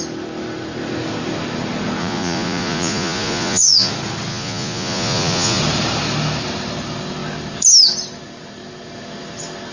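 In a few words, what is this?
white-eye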